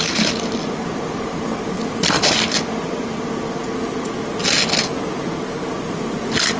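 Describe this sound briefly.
Beads clicking against a clear plastic tray and against each other as they are picked out and strung onto a needle.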